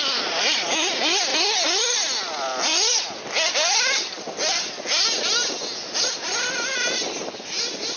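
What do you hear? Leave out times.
Off-road RC buggy's motor revving up and down as it drives the dirt track, its pitch swinging quickly with each throttle change, and strong wind gusting over the microphone.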